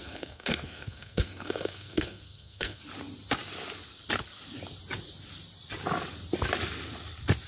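Steel hoe blade striking and scraping into loose soil around a freshly planted banana sucker: about ten sharp, irregular knocks, roughly one a second, the loudest about two seconds in.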